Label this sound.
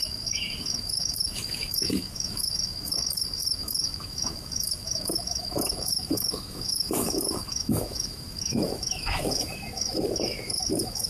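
cricket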